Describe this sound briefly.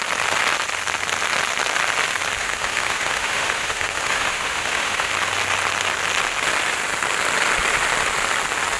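Steady heavy rain falling on paddy fields and vegetation, an even hiss.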